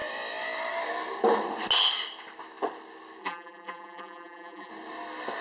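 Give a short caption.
Easton XL1 BBCOR baseball bat hitting baseballs.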